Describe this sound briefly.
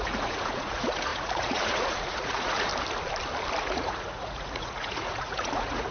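Dental suction tube gurgling as it draws up water and saliva from the mouth.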